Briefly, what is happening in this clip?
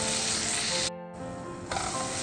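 Diced red onion and chicken pieces sizzling steadily in hot olive oil in a pan, with a wooden spoon stirring and scraping them around, its small knocks heard through the sizzle.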